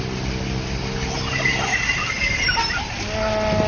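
A bus engine running close by, a steady low hum. Near the end a short, higher-pitched tone sounds over it.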